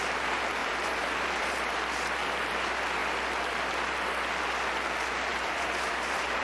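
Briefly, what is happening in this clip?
A concert audience applauding, a long steady round of clapping with no break.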